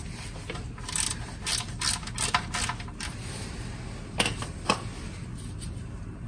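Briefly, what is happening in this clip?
Scattered faint metal clicks and taps of a wrench loosening a car's oil drain plug on the engine sump.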